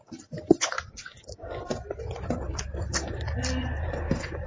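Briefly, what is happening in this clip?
Close-up wet chewing of a mouthful of rice and fish curry eaten by hand, full of quick sharp mouth clicks.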